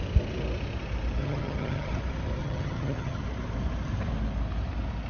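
A car's engine running in the snow, heard as a steady low rumble, with a single short knock just under half a second in.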